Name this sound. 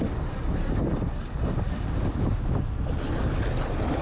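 boat wake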